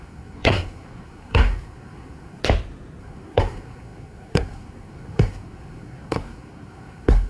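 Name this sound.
footsteps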